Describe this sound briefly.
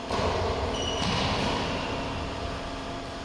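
Sounds of badminton play in a hall.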